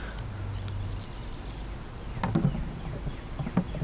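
A few faint knocks and clicks from a small quadcopter being handled and set down on a plastic bucket, with its motors not running; a cluster of clicks comes a little past halfway and another near the end.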